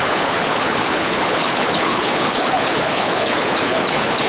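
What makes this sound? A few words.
bird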